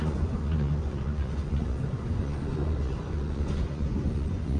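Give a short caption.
Passenger train running along the line, heard from on board: a steady low rumble of wheels on rails.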